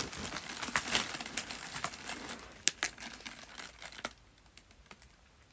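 Crinkling and scattered sharp clicks of something being handled close to the microphone, dying away about four seconds in.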